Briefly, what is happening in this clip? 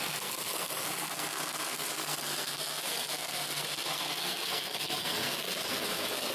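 N gauge model train running on the layout's track, its small motor whirring and wheels clattering steadily.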